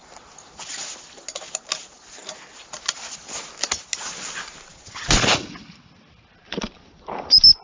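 Rustling and crackling through dry grass, then a single loud shotgun shot about five seconds in. Two more loud, sharp sounds follow close together near the end.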